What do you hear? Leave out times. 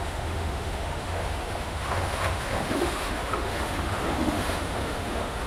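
Shallow river running over stones, a steady rush of water.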